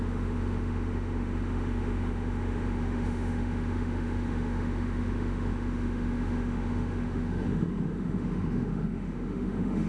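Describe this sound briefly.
Steady low diesel rumble of a passenger train.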